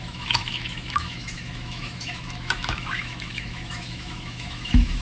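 Bleach trickling and dripping from a plastic Clorox jug into a small plastic cup of liquid, with faint splashes. Near the end a dull thump comes as the jug is set down on the table.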